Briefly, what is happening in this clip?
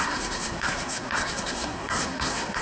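Chalk writing on a chalkboard: a string of short scratches and sharp taps at irregular intervals as letters are formed.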